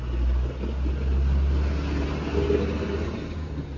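A low, steady rumble that swells through the middle and eases off near the end.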